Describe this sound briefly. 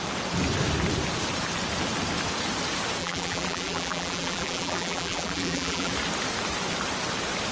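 Steady heavy rain.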